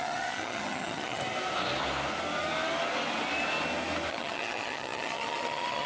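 Tank driving through thick mud: a high whine that climbs slowly in pitch as it pushes on, over a churning rumble.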